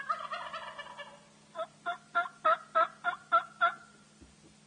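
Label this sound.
turkey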